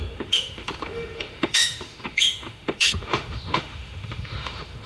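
Hand tools clinking on metal under the hood: a series of about half a dozen sharp, separate clinks with a short ring, the loudest around the middle.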